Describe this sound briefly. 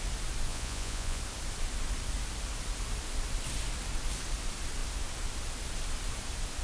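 Steady hiss of a digital recorder's night-time field recording, with a low rumble beneath it and a few faint, brief ticks.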